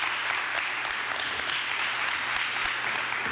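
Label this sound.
applause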